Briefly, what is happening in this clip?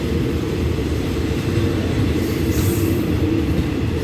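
Passenger coaches of a departing ordinary train rolling past on the track: a steady low rumble of wheels on rails.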